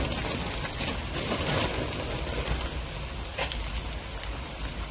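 Mung bean pancake frying in oil in a pan: a steady sizzle with many small crackling pops.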